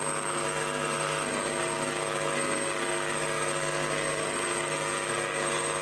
Svalbard, Svalbard and Jan Mayen - SvalSat, Svalbard Satelite Station
The recording is from the electromagnetic noise picked up at the NASA Satelite station.
Longyearbyen, Svalbard and Jan Mayen, 10 October 2011